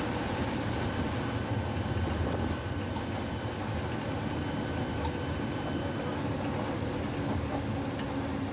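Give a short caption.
Steady engine and road noise inside a moving coach bus, with a low hum.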